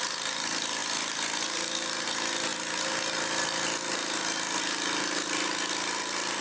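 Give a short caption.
Small garden tractor engine idling steadily.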